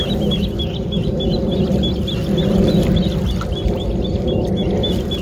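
Animal chirping: a rapid, even series of short high chirps, about five a second, over a steady low rumble.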